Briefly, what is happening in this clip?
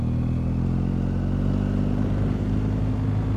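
BMW R1250GS Adventure's boxer-twin engine pulling as the bike gathers speed on a gravel road.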